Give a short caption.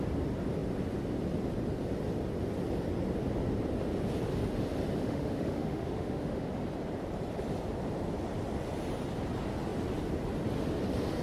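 Ocean surf breaking and washing up a sandy beach around rocks.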